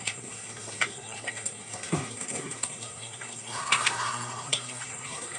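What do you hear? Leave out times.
Muscovy ducks bathing in a basin of water: irregular small splashes and drips as they dip their heads and bodies in and shake.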